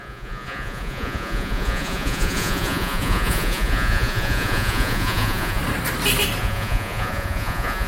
Sec., Xiwan Rd., Xizhi Dist. - a small factory
In a small factory next to the road
Binaural recordings
Sony PCD D50